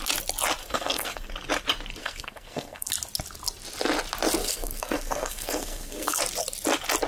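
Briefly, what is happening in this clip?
Close-miked chewing of Korean snack-bar food: a dense, irregular run of crunches and wet mouth clicks as one person bites and chews, with a few brief pauses.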